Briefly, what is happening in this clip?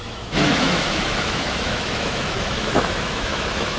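Songbirds singing in a forest, many short chirps over a faint background.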